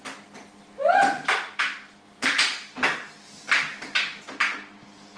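Plastic puck and mallets on a tabletop air hockey game clacking in a fast, irregular rally of sharp hits, over the steady hum of the table's air blower. A brief rising vocal whoop comes about a second in.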